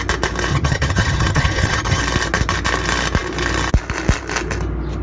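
Flux-core wire welder arc crackling and popping as a bead is laid on steel flat bar, stopping about four and a half seconds in and leaving a low steady hum.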